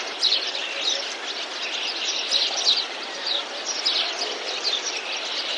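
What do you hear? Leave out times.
Small birds chirping over a steady outdoor background hiss. The short, high chirps come again and again throughout.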